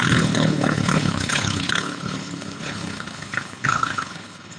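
Quad ATV engine running and pulling away, its sound fading steadily, with several rattling knocks along the way.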